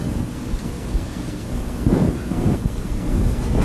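A low, steady rumbling noise with faint rustles, of the kind a body-worn microphone picks up from the wearer's clothing and movement as he walks.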